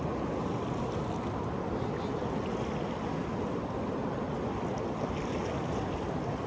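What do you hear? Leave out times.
Fast-flowing Ganges river water rushing and splashing, a steady wash of noise with no breaks.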